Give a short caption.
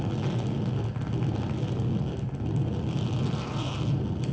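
Electric guitar played through an amplifier as a loud, dense, noisy drone, with a steady low hum underneath and scattered small clicks.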